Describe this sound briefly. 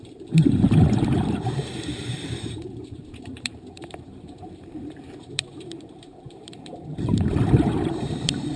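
A scuba diver's exhaled breath bubbling out of the regulator underwater.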